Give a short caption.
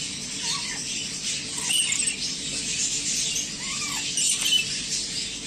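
Rainbow lorikeets chattering: a continuous stream of short, high squeaks and chirps.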